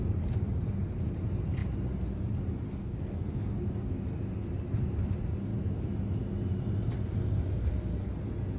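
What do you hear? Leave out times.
Steady low rumble of road and engine noise from a moving vehicle, with a few faint ticks.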